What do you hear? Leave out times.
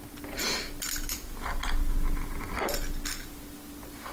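Small metal hand tool pressing and tapping on a wooden cutting board while the edges of a miniature pie-crust hand pie are crimped and sealed: scattered, irregular light clicks over a faint steady hum.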